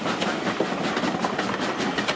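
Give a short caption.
Ivatt class 2MT steam locomotive 46447 working under steam.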